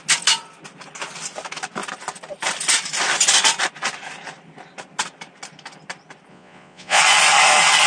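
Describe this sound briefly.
Hedge trimmer running in three bursts.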